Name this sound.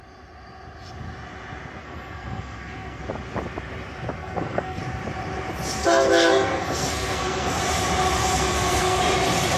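freight train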